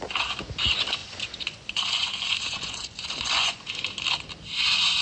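Clear plastic wrapper crinkling and rustling in uneven bursts as a foam squishy toy is handled in it, with a few short clicks near the start.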